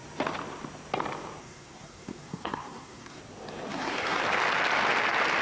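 Tennis ball struck by rackets three times in a short grass-court rally, sharp pops about a second apart at first, then crowd applause swelling up from about three and a half seconds in as the point ends.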